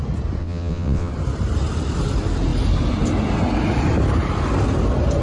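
Outdoor street noise: road traffic with wind rumbling on the microphone, growing louder past the middle.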